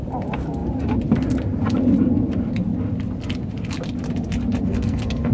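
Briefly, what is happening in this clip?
Brown hens clucking low while they wait to be fed, with scattered sharp ticks and scuffles around them.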